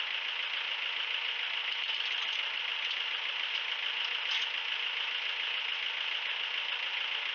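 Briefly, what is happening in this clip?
Massey Ferguson 165 tractor engine idling steadily while its front loader holds a log.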